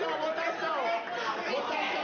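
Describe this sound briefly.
Crowd chatter: many voices talking and calling out over one another at once, steady throughout.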